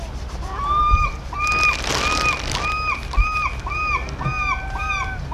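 A bird calling in a fast series of short arched notes, about two a second, starting about half a second in, with a few longer level notes from another call near the end. A brief rush of noise comes about one and a half seconds in.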